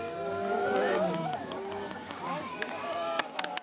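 Crowd chatter: several people talking over one another. Near the end come sharp knocks and rubbing from the camera being handled against clothing.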